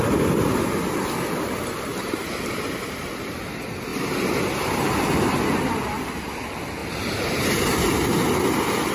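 Sea waves breaking and washing over a pebble beach, in three slow swells of surf with the loudest near the end, with some wind on the microphone.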